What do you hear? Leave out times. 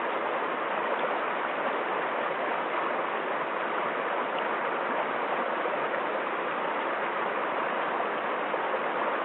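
Shallow rocky stream flowing over stones and small cascades: a steady, unbroken sound of running water.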